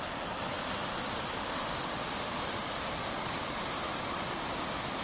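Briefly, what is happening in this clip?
Dettifoss waterfall: a heavy, steady rush of water pouring over the falls.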